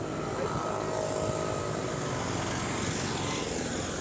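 A motor vehicle's engine running close by, steady, with its pitch falling near the end as it passes.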